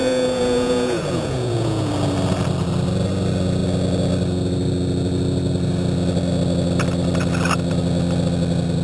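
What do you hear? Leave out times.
Yamaha Phazer 480 snowmobile's two-stroke engine working in deep snow.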